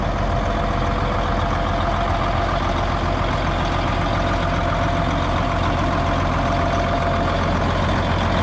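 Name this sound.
tractor engine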